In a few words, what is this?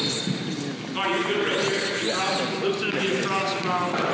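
basketball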